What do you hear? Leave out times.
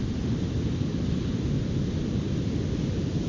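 Wind rumbling on the microphone over ocean surf.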